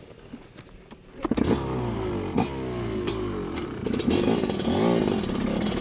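A TM Racing MX250 two-stroke dirt bike engine catches about a second in, after quiet coasting with light rattling, then runs, revving up and down repeatedly as the bike rides off, with scattered clattering knocks from the bike over rough ground.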